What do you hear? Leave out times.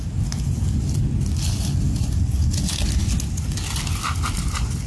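Dry leaf litter crackling and rustling underfoot in irregular light crunches as someone walks through it.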